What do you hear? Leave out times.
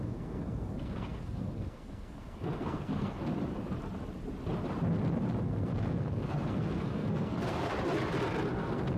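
Thunder rumbling almost without pause, with rain underneath.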